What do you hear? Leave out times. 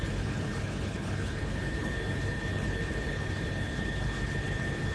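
Aircraft in flight heard from on board: a loud, steady engine noise with a constant high whine.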